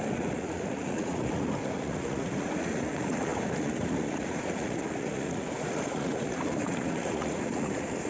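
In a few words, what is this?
sea waves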